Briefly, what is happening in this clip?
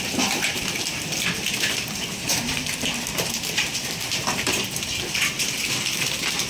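Hailstorm: hail and rain pattering on hard surfaces, a dense steady hiss with frequent sharp ticks.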